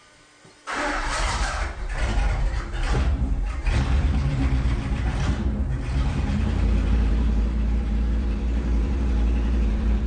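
1954 Dodge 241 Hemi V8 on an engine dyno firing up about half a second in. It runs unevenly with sharp irregular bursts and revs for a few seconds, then settles into a steady idle.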